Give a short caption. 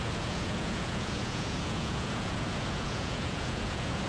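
Steady, loud rush of wind and airflow on a camera mounted under the wing of an Aeroprakt A22 light aircraft in flight, heaviest in the low end, with no distinct engine tone standing out.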